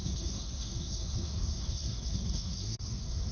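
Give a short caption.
Outdoor insects buzzing steadily in a high pitch over a low rumble.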